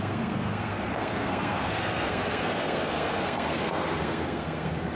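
A car driving past on the road: tyre and engine noise that swells to a peak about three seconds in, then fades.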